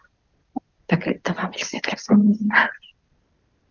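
A woman's quiet, half-whispered speech, starting after a short breath and stopping about three seconds in.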